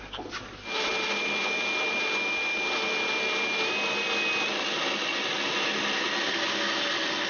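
Angle grinder running steadily, its high whine stepping up slightly in pitch about halfway through; it starts about half a second in and cuts off just before the end.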